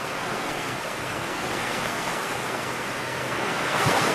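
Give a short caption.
Ocean surf.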